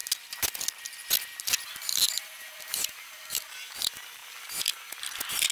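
Scattered sharp clicks and light knocks, about a dozen at irregular intervals: wooden pieces and a cordless drill being handled while the OSB box is fitted together.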